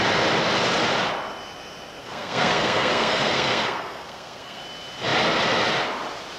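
Steam locomotive venting steam from its open cylinder cocks: three long hissing blasts about every two and a half seconds, with a shorter fourth one starting near the end.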